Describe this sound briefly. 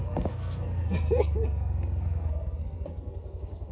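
Engine of a slow-moving vehicle running steadily, a low rumble.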